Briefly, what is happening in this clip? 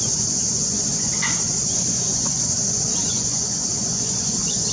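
Cicadas shrilling in a steady, unbroken chorus.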